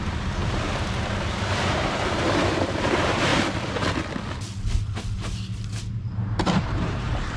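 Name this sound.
concrete mix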